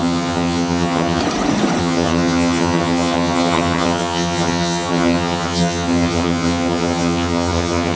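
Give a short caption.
Water pouring and splashing steadily from a fountain into a pool.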